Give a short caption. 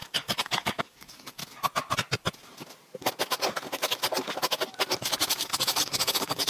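Footsteps and handling of wood among dry leaves, twigs and grass: crunching, rustling and snapping.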